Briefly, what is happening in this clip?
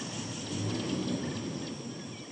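Steady high insect drone.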